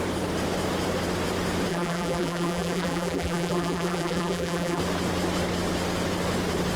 新福里, Guanshan Township - Cicadas and Stream
Cicadas sound, Traffic Sound, Stream, Very hot weather
Zoom H2n MS+ XY